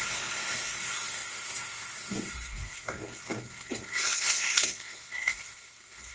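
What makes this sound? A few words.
frying pan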